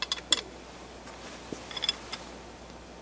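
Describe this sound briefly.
A few light clicks and taps of small parts and tools being handled.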